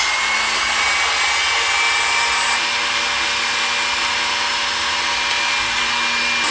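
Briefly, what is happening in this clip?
Stand mixer with a wire whisk beating egg whites toward stiff peaks.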